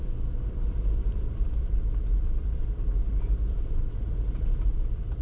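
A car driving along a dirt road, heard from inside the cabin: a steady low rumble of engine and tyres.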